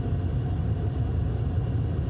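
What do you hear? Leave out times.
Furnace burners firing steadily: a constant low rushing rumble with faint steady tones above it, unchanging throughout.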